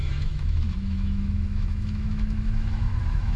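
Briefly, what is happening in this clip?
2003 BMW 325i's straight-six engine heard from the cabin under hard acceleration on a race track.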